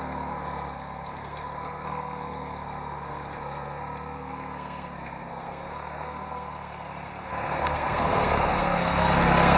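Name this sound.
engine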